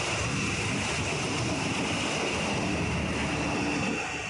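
Passenger train passing close by at speed: a loud, steady rush of wheels on rail and carriages going by, easing a little near the end as the last carriage passes.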